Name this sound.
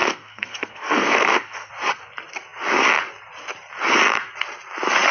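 ice chewing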